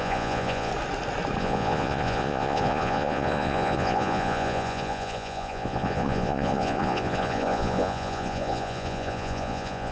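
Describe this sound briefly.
Underwater sound of a scuba diver's regulator breathing.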